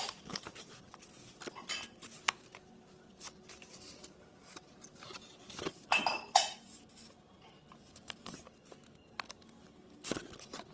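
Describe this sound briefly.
Origami paper being handled, folded and creased by hand: irregular rustles, crinkles and sharp little clicks.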